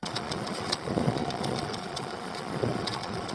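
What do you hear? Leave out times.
Small fishing boat's engine running steadily.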